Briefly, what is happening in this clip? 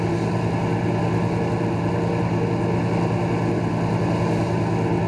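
Moomba XLV wake boat's inboard engine running at a steady towing speed, one constant drone with no change in pitch, over the rush of the churning wake.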